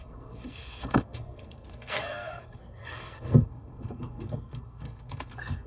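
Metal clinks and rattles as a pull-down kitchen faucet and its braided supply hoses are handled and fitted together. There is a short scraping rustle about two seconds in and a dull knock halfway through, the loudest sound.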